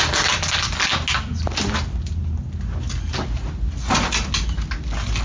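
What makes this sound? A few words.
footsteps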